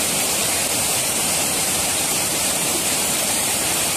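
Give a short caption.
Steady rushing hiss of a small mountain-river cascade pouring over rocks into a pool.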